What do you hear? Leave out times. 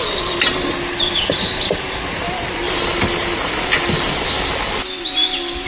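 Outdoor ambience of birds chirping over a steady high insect drone, with a few light knocks as a clay cooking pot is handled.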